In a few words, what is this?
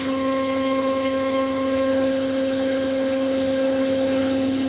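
CNC router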